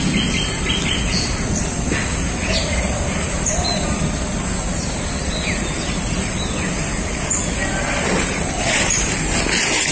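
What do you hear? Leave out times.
Outdoor rural ambience among garden plants: a steady high-pitched whine throughout, with bird calls.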